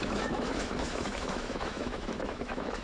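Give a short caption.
Mountain bike riding over a rough trail: steady tyre and wind noise with frequent rattles and knocks.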